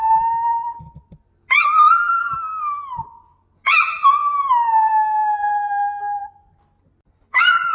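A small dog howling: long drawn-out howls that each start high and slide down in pitch, one ending early on, two more full howls with short gaps between, and another beginning near the end.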